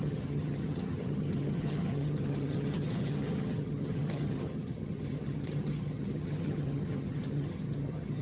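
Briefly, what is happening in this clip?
MAZ-107 city bus heard from inside the passenger cabin.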